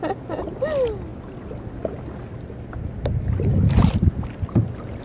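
Kayak paddling on calm river water: paddle blades dipping and splashing, with wind buffeting the microphone in a gust about three and a half seconds in. A brief laugh-like vocal cry sounds at the very start and again about half a second in.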